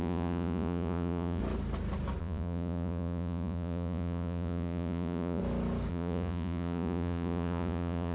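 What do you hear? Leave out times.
ATV engine running hard.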